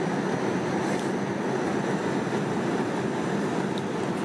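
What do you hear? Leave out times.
Steady cabin noise of a jet airliner, an even loud roar of engines and air.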